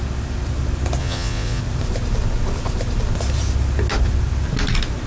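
Light plastic clicks from hands handling plastic: a few faint ticks, one sharp click about three and a half seconds in, then a short cluster of clicks about a second later, over a low steady hum.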